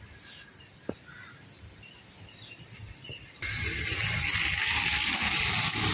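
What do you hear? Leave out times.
A van's tyres swishing through standing floodwater as it drives past.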